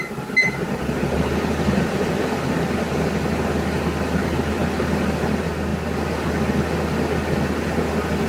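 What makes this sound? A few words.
fume extractor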